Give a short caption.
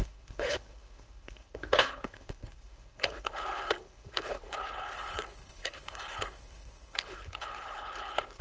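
Rotary telephone being dialed.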